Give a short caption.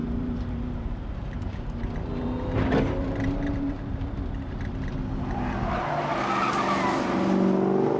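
Film soundtrack: a car's V8 engine running steadily as it drives, heard from inside the cabin.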